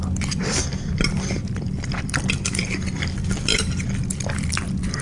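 Close-miked chewing and wet mouth sounds of eating loaded tater tots, with a metal fork clinking and scraping on a plate; the sharpest clink comes a little before four seconds in. A steady low hum runs underneath.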